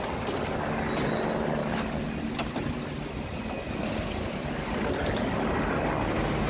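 Steady low hum of car-wash machinery running, with an even wash of noise and a few sharp clicks.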